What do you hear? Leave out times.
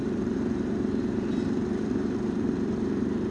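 An engine idling steadily: a constant low hum with an even, faint pulse.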